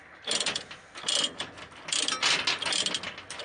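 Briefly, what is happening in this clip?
Ratchet-type chain load binder being cranked back and forth on a tractor's tie-down chain, its pawl clicking in short bursts with each stroke of the handle as the chain is loosened.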